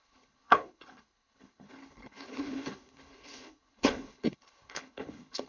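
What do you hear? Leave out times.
Thin wooden rolling pins rolling out flatbread dough on round wooden boards: repeated rubbing and rolling strokes with many light wooden clicks. A few sharper knocks of pin against board stand out.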